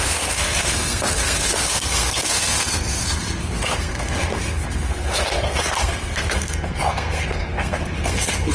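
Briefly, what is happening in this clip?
Packaging being torn and rustled open by hand: an irregular run of crinkling and ripping noises.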